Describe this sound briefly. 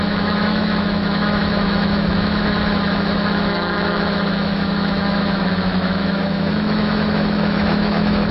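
Quadcopter's brushless 2212 1000KV motors and propellers buzzing in flight, picked up by the onboard camera, with a steady low hum underneath and a higher whine that wavers in pitch as the throttle changes.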